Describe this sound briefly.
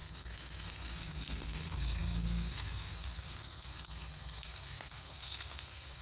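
Sliced small onions (shallots) frying in sesame oil in a kadai: a steady sizzle with scattered small crackles, and a low hum underneath.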